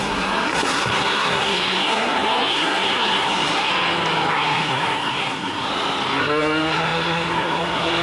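Snowmobile engine running steadily, then rising in pitch about six seconds in as it revs up.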